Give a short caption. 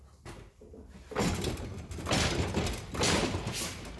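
Steel tooling and parts being handled on a flypress bed.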